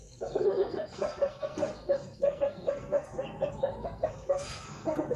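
Chickens clucking: a fast run of short, pitched clucks, about four or five a second.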